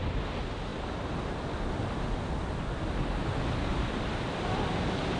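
Geyser erupting: a steady rush of water and steam that sets in suddenly right at the start and keeps going.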